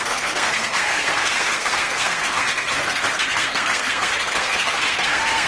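Congregation applauding, a loud, dense, steady wash of hand clapping.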